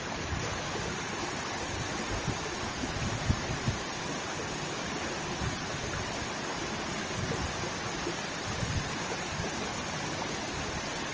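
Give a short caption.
A stream running steadily, with a thin high whine held throughout.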